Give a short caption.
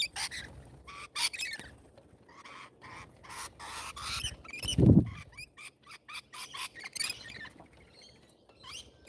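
A flock of rainbow lorikeets chattering and screeching at a seed feeder, in bursts of rapid scratchy calls mixed with wing flaps.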